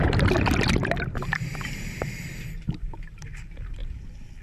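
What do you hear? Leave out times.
A scuba diver breathing through a regulator underwater.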